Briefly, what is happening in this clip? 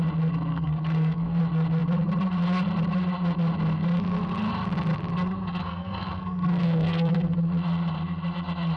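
IFLY-4S quadcopter's electric motors and propellers humming loudly, the pitch wavering with throttle, heard through the drone's onboard camera.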